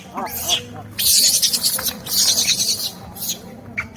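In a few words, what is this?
plastic bag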